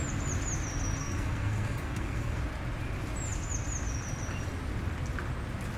Tierney Rd, London, UK - Sunday Street Ambience
Recorded on a rainy sunday in London, Streatham/Brixton Hill